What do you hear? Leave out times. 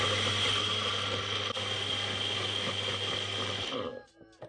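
Personal bullet-style blender motor running with a steady high whine, grinding fried brown onions and yogurt into a smooth onion paste.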